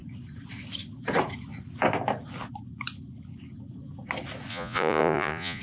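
Irregular knocks, clicks and clunks of hand work on parts and tools, the loudest a longer clatter about four and a half seconds in.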